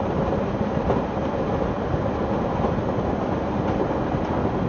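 SNCF Z 26500 double-decker electric train running at speed: a steady rumble of wheels on the rails with a few faint clicks.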